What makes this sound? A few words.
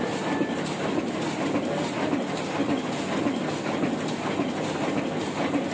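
printing press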